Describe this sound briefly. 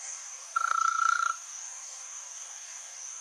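A steady, high-pitched drone of insects runs throughout.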